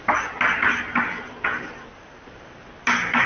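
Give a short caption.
Chalk writing on a chalkboard.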